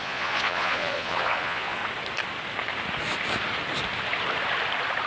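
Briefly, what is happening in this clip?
Steady soft hiss of water at the shore's edge.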